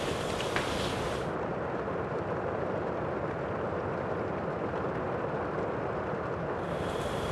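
Steady faint rushing background noise, room tone and microphone hiss, with a single faint tap about half a second in. The stamping itself is barely audible.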